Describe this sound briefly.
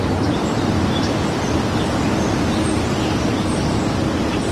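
City street ambience: a steady hum of distant traffic with small birds chirping now and then, and a couple of faint clicks.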